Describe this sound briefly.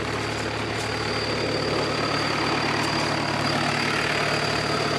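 Engine-driven sprayer running steadily throughout.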